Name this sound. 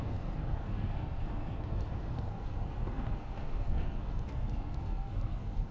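car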